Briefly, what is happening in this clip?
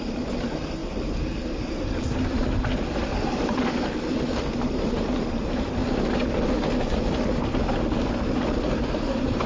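Specialized Turbo Levo SL e-mountain bike riding a rocky dirt singletrack: tyres rolling and crunching over dirt and stones, with sharp knocks and rattles from the bike over rough patches, a steady low hum, and wind on a chest-mounted camera mic.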